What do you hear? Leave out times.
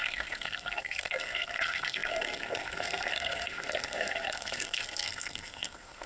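Water splashing and bubbling against an underwater camera as it moves near the surface, with many small pops and clicks.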